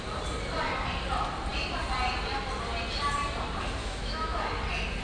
Yilan Station, Taiwan - In the station hall
Station Message Broadcast, In the station hall